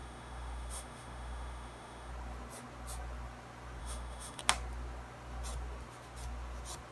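Pencil drawing on sketchbook paper: short, light scratching strokes, with one sharper tick about four and a half seconds in. Underneath runs a low hum that swells and fades about once a second.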